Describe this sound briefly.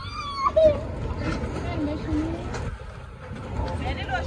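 People talking on an open dock.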